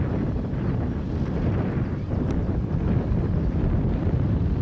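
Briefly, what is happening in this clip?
Wind buffeting the camcorder's microphone: a heavy, gusting low rumble that swells and eases.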